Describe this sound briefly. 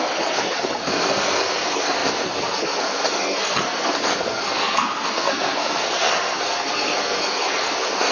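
Steady, loud machinery noise of a forging shop around a CNC forging hammer, with a few faint knocks and no heavy hammer blows.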